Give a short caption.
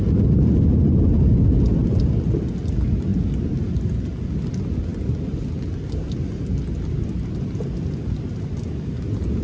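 Thunder rumbling over falling rain.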